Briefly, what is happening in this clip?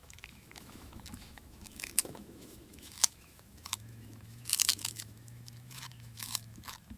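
Vervet monkeys eating fruit: irregular wet crunching, smacking and crackling of chewing at close range.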